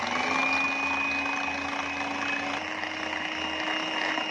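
Electric hand mixer switched on and whipping cream in a glass bowl, its beaters running with a steady motor whine. The pitch steps up slightly about three seconds in.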